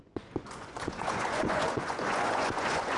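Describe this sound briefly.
Fireworks going off.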